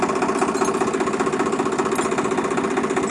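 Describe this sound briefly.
Diesel tractor engine running steadily with a fast, even knocking chug.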